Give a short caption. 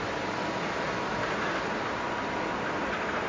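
A steady noise of a train running.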